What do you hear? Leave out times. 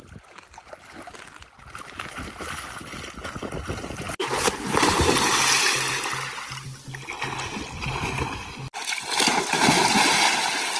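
Water splashing and churning from a swimmer doing front crawl, his arm strokes and kicks beating the surface.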